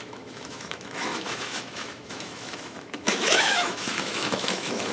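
Zipper pulled open along the grey fabric carry bag of a rolled-up truck awning, with the fabric rustling. It starts in short pulls and gets loudest in a longer, steadier run through the second half.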